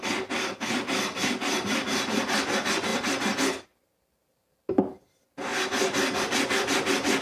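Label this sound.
sanding beam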